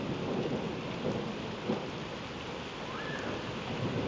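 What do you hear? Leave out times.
Thunderstorm: heavy rain falling steadily, with rolling thunder rumbles.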